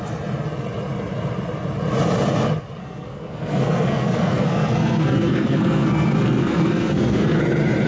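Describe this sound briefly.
Large propane furnace burner running with a steady rushing noise.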